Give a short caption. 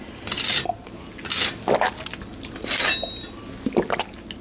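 Close-up crunching and chewing, as of someone eating something crisp.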